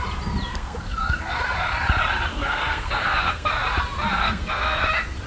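Backyard chickens clucking faintly in a long run of repeated calls that begins about a second in.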